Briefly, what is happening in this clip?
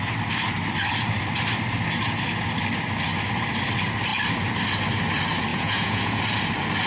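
Bizon Z056 combine harvester running while cutting triticale: a steady diesel engine with the rattle of the machinery.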